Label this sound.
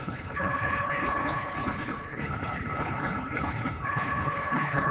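crossing siren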